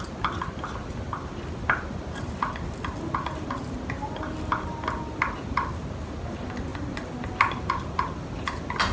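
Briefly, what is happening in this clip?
Small wooden spoon scraping and tapping chopped greens out of a small cup into a glass bowl of pani-puri water: scattered light clicks and taps.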